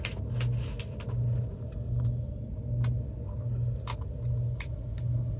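Light clicks and taps of cardstock pieces and a foam adhesive dimensional being handled and pressed down on a craft mat, over a low hum that swells and fades in a steady rhythm.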